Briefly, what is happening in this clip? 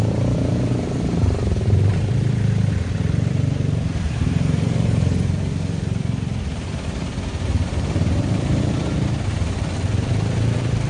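Motorcycle and car engines idling and revving as queued traffic pulls away, the engine note rising and falling again and again.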